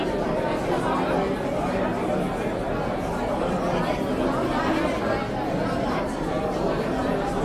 In a packed restaurant the crowd is rather talking than eating.
Münster, Germany, 1 October 2009